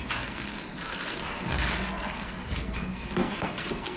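Clear plastic packaging bag crinkling and rustling as a folded wired headset is handled and pulled out of it, with two sharp clicks close together near the end.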